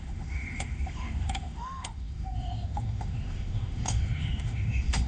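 A handful of light, sharp clicks and taps as oil is brushed inside glasses, the loudest about four and five seconds in. Faint bird chirps sound in the background.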